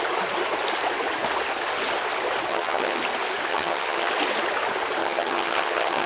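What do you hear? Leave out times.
Water of a stream flowing steadily.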